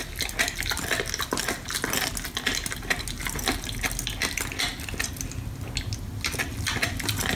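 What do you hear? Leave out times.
Dog gnawing a raw bone: irregular clicks, scrapes and crunches of teeth on bone.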